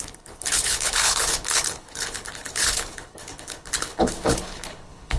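Upper Deck hockey trading cards being handled as a new pack is torn open and its cards are slid through the hands: irregular rustling and swishing swipes, with a couple of soft knocks near the end.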